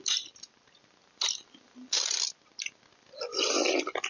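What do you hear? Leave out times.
A metal spoon clinking against a small glass bowl several times as lod, a green rice-noodle dessert, is scooped up and eaten.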